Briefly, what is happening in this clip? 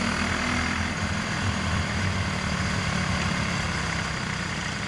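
Briggs & Stratton Animal single-cylinder four-stroke kart engine running under way, heard from on board the kart.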